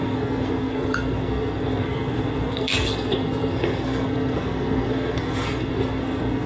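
Crunches and wet chewing as a Doritos tortilla chip loaded with beef and cheese is bitten and chewed: a few short crunches, the sharpest about halfway through. A steady low hum runs underneath.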